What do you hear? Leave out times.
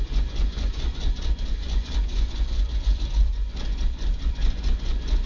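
1970 Ford F250's 360 cubic-inch V8 on a cold start.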